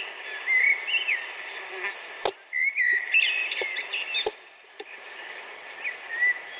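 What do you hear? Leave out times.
Common blackbird singing short whistled phrases at intervals over a steady, continuous chorus of crickets. A few sharp clicks sound now and then.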